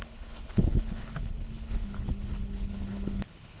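Wind rumbling on the microphone of a handheld camera while walking over grass, with footsteps and a sharp handling bump about a second in. A faint steady low hum runs underneath and drops slightly in pitch midway.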